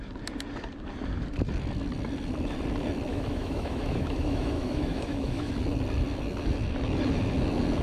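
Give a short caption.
Giant Trance Advanced mountain bike descending a dirt trail at speed: tyre rumble and frame and suspension rattle under heavy wind buffeting on the camera microphone, with a steady buzzing tone throughout.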